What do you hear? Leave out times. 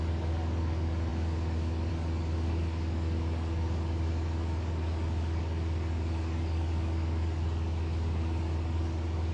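Cessna light aircraft's piston engine and propeller droning steadily, heard from inside the cabin in flight.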